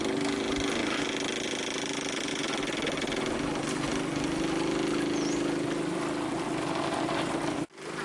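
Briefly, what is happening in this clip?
River water rushing and splashing steadily around a bamboo water wheel.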